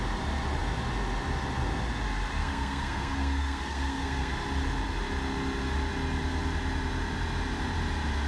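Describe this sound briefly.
Car engine idling steadily on a chassis dynamometer between runs, with no revving, under the steady rush of the dyno's large cooling fan.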